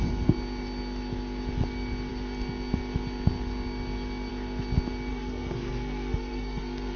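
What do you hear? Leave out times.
Low, steady electrical hum, with a few faint scattered knocks and clicks.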